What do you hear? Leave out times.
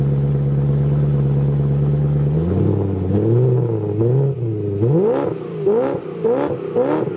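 2008 BMW E93 M3's 4.0-litre V8 through an Active Autowerke Signature axle-back exhaust, on a cold start. It runs at a raised idle that slowly settles lower and is blipped with short throttle revs.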